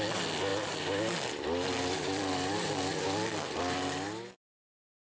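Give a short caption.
STIHL brushcutter with a nylon-line mowing head running at high revs while cutting grass, its engine pitch rising and falling over and over as the load changes with each sweep.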